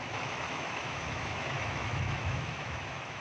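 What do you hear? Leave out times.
Heavy rain pouring down steadily.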